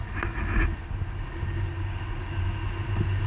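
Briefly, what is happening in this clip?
Wind rushing over the microphone of a pole-held camera in paraglider flight: a steady low rumble, with a few sharp clicks and knocks.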